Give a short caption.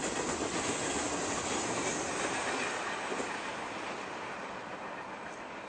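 The tail end of a mixed freight train, tank cars and a boxcar, rolling past with a steady run of wheel clacks.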